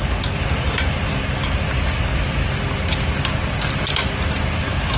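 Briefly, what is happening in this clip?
Scattered light metallic clicks and clinks of a hand wrench working a bolt on a steel bracket.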